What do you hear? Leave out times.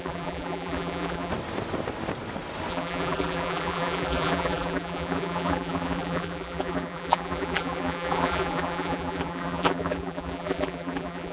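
Car engine pulling hard and easing off on track laps, its pitch rising and falling with acceleration and gear changes, under heavy wind and road noise heard from inside the cabin.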